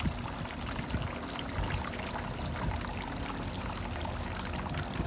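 Small tiered garden fountain, water trickling and splashing steadily.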